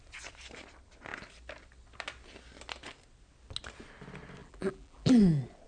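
Soft scattered clicks and rustles of hands handling LEGO pieces and moving across the desk. About five seconds in comes the loudest sound, a short falling vocal sound from the builder.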